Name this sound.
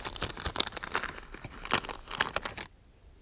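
handling noise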